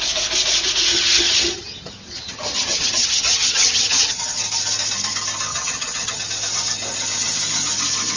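Scrub brush scrubbing the rust off a cast iron bandsaw table wet with Boeshield rust remover, a fast back-and-forth rasping. It eases off briefly about one and a half seconds in, then carries on.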